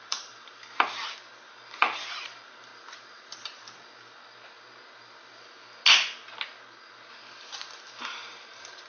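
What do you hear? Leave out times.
Scattered knocks and clinks of a kitchen knife, cutting board and bowl as tomatoes are trimmed and dropped into the bowl. About nine separate strikes come at uneven intervals.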